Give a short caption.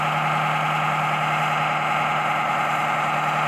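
Volkswagen Passat B3's 1.8 four-cylinder petrol engine held at steady high revs during a burnout, its driven tyres spinning in place.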